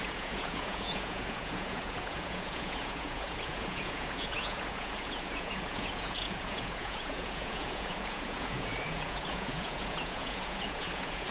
Lithuania, river Sventoji
the spot where river Sventoji meets with river Vyzuona